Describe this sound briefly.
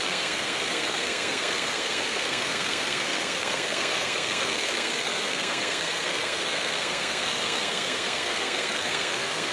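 Steady, unchanging rush of airflow and engine noise from a small single-engine propeller plane in level flight, with no distinct engine tone standing out.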